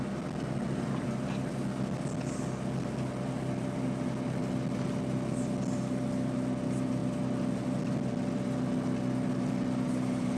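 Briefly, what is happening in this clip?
Fiat 126p's small rear-mounted two-cylinder engine droning steadily at highway cruising speed, with road and wind noise, heard from inside the cabin.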